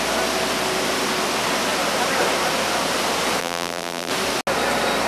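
Steady rush of flowing muddy floodwater, with faint voices in the background. The sound drops out for an instant near the end.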